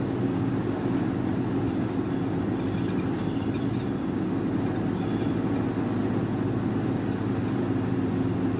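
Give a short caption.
A route bus's diesel engine heard from inside the cabin, over steady road noise.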